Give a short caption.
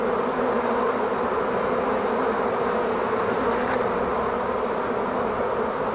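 Steady hum of a swarm of honeybees crowding on and inside a mesh swarm box as the swarm is being collected.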